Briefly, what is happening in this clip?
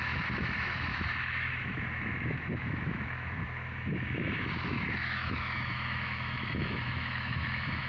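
Tractor engine running steadily, with wind buffeting the microphone in irregular gusts.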